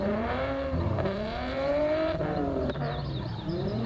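A sports car's engine revving hard as it is driven between cones, its pitch rising and falling again and again as it accelerates and lifts off, with a brief drop about three seconds in.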